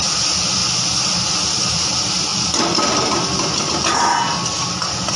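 Ground ginger-garlic paste sizzling as it fries in hot oil in a kadai, a steady hiss. About three seconds in, a metal spatula starts stirring and scraping it against the pan, adding clicks and scrapes.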